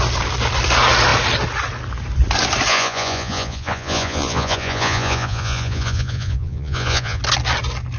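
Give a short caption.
Irregular rustling and scraping as cucumber vines and leaves are brushed and handled close to the microphone, over a steady low hum.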